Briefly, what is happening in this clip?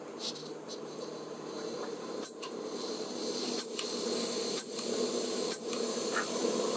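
Jetboil backpacking stove being lit.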